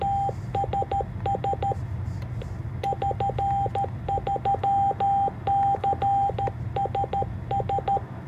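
Morse code (CW) sidetone from a Xiegu X108G transceiver, keyed by hand on a capacitive touch paddle while the rig transmits into a dummy load: a steady mid-pitched beep sent as dots and dashes, in three runs with short pauses between them.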